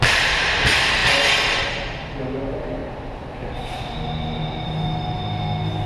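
Loud scraping and rustling as the action camera is handled and set in place. It starts suddenly about half a second in, with a second scrape just after, and fades over about two seconds; steady background tones come in near the middle.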